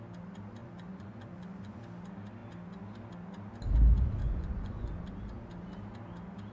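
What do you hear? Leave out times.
Steady ticking of a wind-up kitchen timer.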